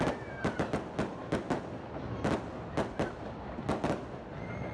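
Aerial fireworks bursting: a quick, irregular run of sharp bangs, roughly two or three a second, with a whistle just at the start.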